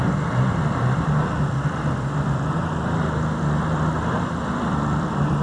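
John Deere super stock diesel pulling tractor running at full power under heavy load as it drags the weight sled down the track, a steady low engine drone over a rushing noise.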